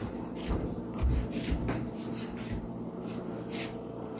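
Soft footsteps and the rubbing of a hand-held phone as it is carried while walking: a few irregular muffled thumps and scrapes over a faint steady hum.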